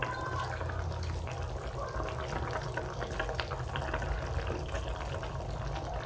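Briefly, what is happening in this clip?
Wooden spatula stirring vegetables through a wok of simmering coconut-milk sauce: wet sloshing and bubbling with scattered light clicks, over a low steady hum.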